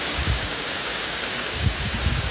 Sound of wind and bamboo trees recorded with my phone.
trees, wind